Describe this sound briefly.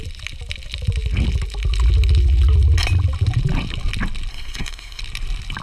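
Underwater sound of a scuba diver breathing through a regulator.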